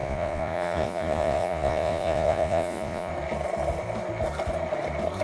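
Hand-held immersion blender running steadily in a tall cup, blending a strawberry and balsamic vinegar dressing to emulsify it.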